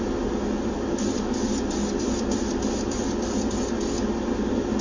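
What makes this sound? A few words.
spray paint can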